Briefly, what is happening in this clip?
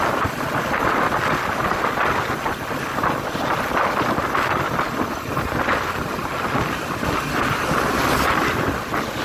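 Wind rushing over the microphone of a moving motorcycle, coming in uneven gusts, with the general noise of riding at speed underneath.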